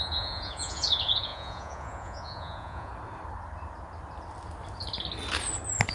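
Small songbirds chirping and twittering in short high phrases, twice, over a steady low outdoor hiss, with a single sharp click near the end.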